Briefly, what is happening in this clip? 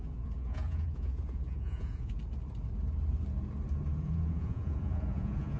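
1963 Oldsmobile Jetfire's turbocharged 215 cubic-inch V8, heard from inside the cabin while driving: a steady low rumble.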